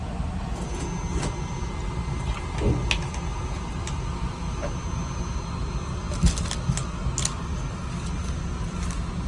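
Steady low rumble of an Airbus A380 cabin's air-conditioning on the ground, with light plastic clicks and taps as a lavatory drawer of packaged toiletries is handled; a sharper knock comes about six and a half seconds in.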